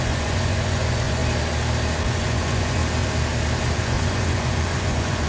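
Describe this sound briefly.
Chevy S10 pickup engine idling steadily, heard close up under the open hood.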